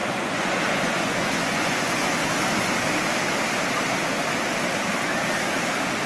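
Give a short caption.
Steady, even wash of ocean surf mixed with wind.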